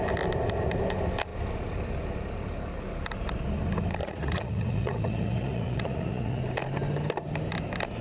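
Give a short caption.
Wind rushing over a cyclist's GoPro microphone while riding in road traffic, with the steady noise of car engines and tyres.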